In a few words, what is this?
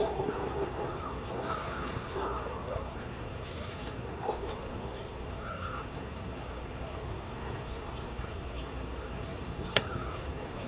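bird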